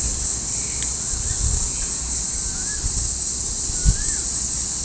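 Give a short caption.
A steady high-pitched drone of insects.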